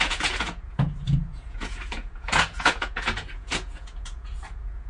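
Foil and plastic wrapping of a sports-card value pack being torn and pulled open by hand: an irregular run of short crinkles and rustles, the loudest at the start and about three seconds in.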